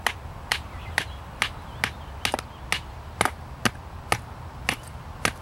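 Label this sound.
knife chopping wood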